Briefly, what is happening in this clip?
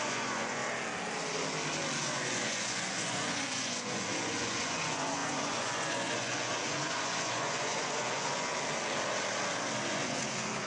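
A field of stock cars circling a short oval, several engines overlapping, their pitches rising and falling in sweeps as the cars accelerate through the turns and pass by.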